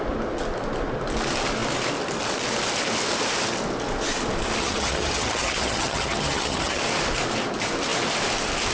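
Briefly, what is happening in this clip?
Thin plastic poly bag rustling and crinkling as it is pulled off a flat-screen TV.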